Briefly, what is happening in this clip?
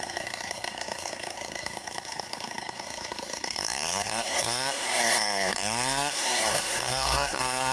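Stihl 070 two-stroke chainsaw ripping lengthwise along a log in a freehand milling cut.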